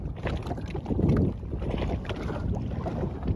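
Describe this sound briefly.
Sea-Doo Fish Pro jet ski trolling slowly on choppy sea: a low engine rumble under wind buffeting the microphone and water slapping the hull.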